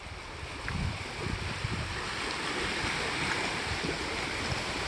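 Lake waves washing on the shore, a steady rushing, with wind gusting on the microphone in low rumbles; it fades in over the first second.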